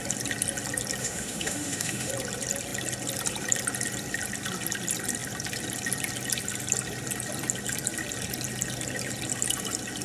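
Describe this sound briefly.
Aquarium water bubbling and trickling steadily from the air bubbler, a dense run of small pops and splashes, with a faint low hum underneath.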